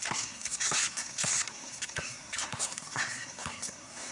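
A basketball bouncing on an outdoor court in an irregular string of thuds as a player dribbles through a trick move, with sneakers scuffing between the bounces.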